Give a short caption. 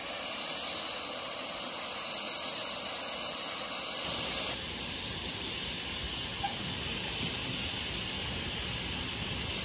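Steam locomotive standing and hissing steam steadily.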